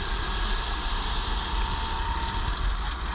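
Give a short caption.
Go-kart engine running under the driver, its pitch rising and falling with the throttle through the corners, with other karts running close by and heavy wind rumble on the helmet-mounted microphone.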